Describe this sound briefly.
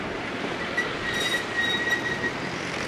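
Narrow-gauge diesel train passing and drawing away: engine and wheels rumbling on the track.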